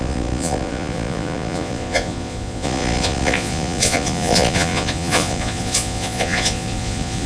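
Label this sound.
microscope slide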